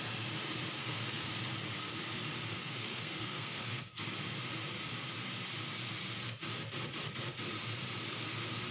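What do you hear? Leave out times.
Compressed air hissing loudly from an air hose held at the top of the engine.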